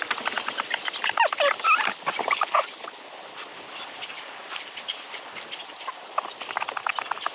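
Dry prairie grass burning: a dense run of quick crackles and pops, thinning out in the middle and picking up again near the end. A short pitched squeak or chirp is mixed in about one and a half seconds in.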